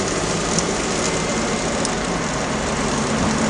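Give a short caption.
A car's engine and tyre noise inside the cabin, growing gradually louder as the car pulls away and picks up speed.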